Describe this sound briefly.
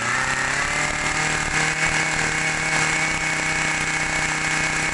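Grip 235 23cc two-stroke brush cutter engine idling unevenly.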